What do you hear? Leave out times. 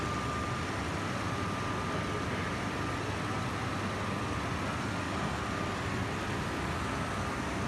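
850 kW Francis hydro turbine and generator running: a steady, loud, even rush of machinery and water, with a faint steady high whine over it.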